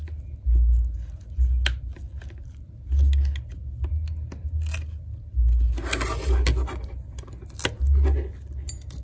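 Thin pry tool clicking and scraping along the edge of an iPhone X as it cuts through the adhesive holding the screen, with a longer scraping, tearing stretch about five and a half seconds in. Dull bumps come from the phone being handled.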